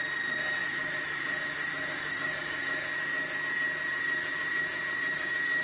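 Kalorik 6-speed stand mixer running with its wire whisk spinning in the empty stainless steel bowl: a steady motor hum with a constant high whine.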